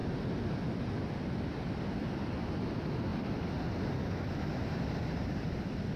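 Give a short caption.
Ocean surf washing onto a beach in a steady rush, with wind blowing on the microphone.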